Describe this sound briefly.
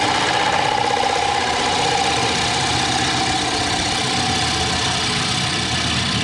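Wood lathe running while a bowl gouge cuts into the face of a spinning red cedar bowl blank: a steady, rough cutting noise over the hum of the machine.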